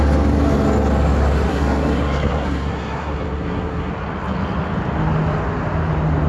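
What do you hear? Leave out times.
Semi-truck diesel engine running with a steady low hum.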